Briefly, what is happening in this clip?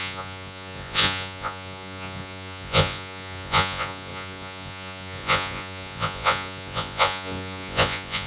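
Sharp, faint clicks of a lock pick working the pin stacks of an ASSA V10 lock. There are about fifteen of them at uneven intervals, some louder than others.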